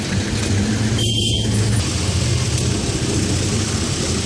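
Street traffic: a low, steady rumble of a nearby motor vehicle engine.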